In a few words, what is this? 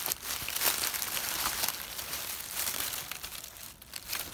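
dry leaves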